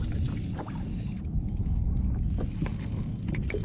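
Steady low rumble of a fishing boat on the water, with scattered light clicks and knocks, more of them in the second half.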